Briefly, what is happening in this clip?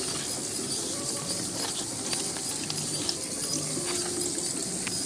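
Steady high-pitched chorus of insects, with frequent small clicks and crackles of food being peeled and eaten by hand.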